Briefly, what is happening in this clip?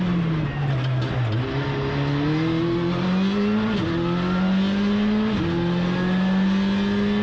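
Skoda Fabia Rally2's turbocharged four-cylinder engine heard from inside the cabin, revving hard under full acceleration: the pitch climbs and drops sharply at each quick upshift.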